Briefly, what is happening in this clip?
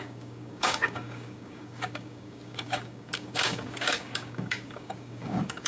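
Sharp mechanical clicks, about a dozen at uneven intervals, as the record changer's control lever and tonearm mechanism are worked by hand, over a steady low hum from the powered player. The mechanism is not working freely, which the owner puts down to seeds stuck underneath it.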